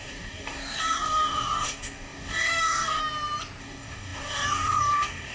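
Calico mother cat meowing three times, long drawn-out calls of about a second each, each sliding slightly down in pitch.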